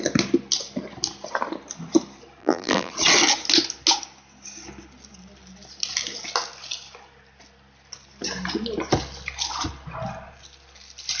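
Cardboard packaging and plastic bubble wrap rustling and crinkling as they are handled by hand, in irregular bursts with short clicks and scrapes, and a brief lull about eight seconds in.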